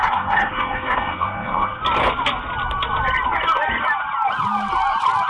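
Police sirens, several at once, wailing and yelping: fast up-and-down sweeps overlap slower rising and falling ones.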